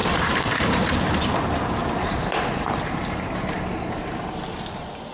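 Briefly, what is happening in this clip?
Open-air practice-field background with several sharp pops of baseballs smacking into leather gloves during a game of catch.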